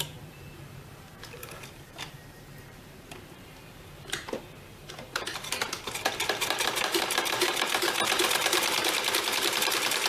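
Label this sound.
sewing machine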